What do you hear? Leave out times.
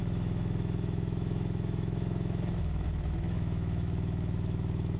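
1998 Harley-Davidson Road Glide's Evolution V-twin engine running under way on a winding road, recorded close up from the bike. The engine note shifts pitch several times as the throttle and gears change through the curves.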